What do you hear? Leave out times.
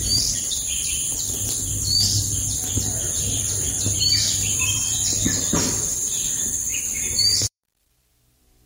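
Countryside ambience.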